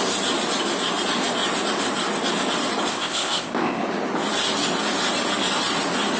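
Chalk scratching on a chalkboard as words are written, with a sharp tap of the chalk on the board about three and a half seconds in.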